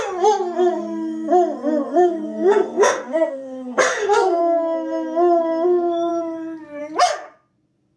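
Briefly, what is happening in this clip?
Dogs howling along with a tornado siren.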